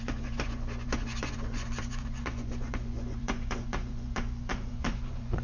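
Chalk writing on a blackboard: a quick, uneven run of sharp taps and short scratches as letters are written, over a steady low hum.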